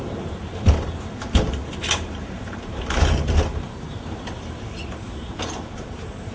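Two sharp thuds about two-thirds of a second apart, about a second in, then a short clattering scrape around three seconds in, with a few lighter clicks.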